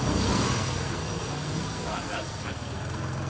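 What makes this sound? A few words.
engine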